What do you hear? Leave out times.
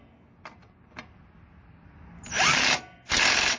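Cordless impact driver with a 5/8-inch socket running in short bursts as it drives the mower blade's bolts home.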